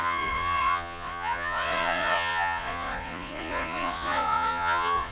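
Several high-pitched girls' voices shouting and calling out across the field, overlapping one another throughout.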